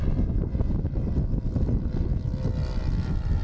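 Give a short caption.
SC 120 four-stroke glow engine of a radio-controlled Hawker Sea Fury model in flight, its propeller drone steady in level.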